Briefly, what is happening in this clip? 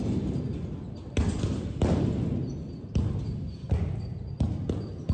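About seven heavy thuds of sneakers landing on a gym floor during resistance-band jump drills, at uneven spacing, each ringing out in the echo of a large hall.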